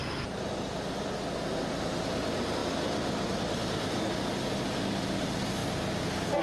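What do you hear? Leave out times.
CN diesel-hauled freight train passing close with a steady rumble of locomotives and wheels on the rails.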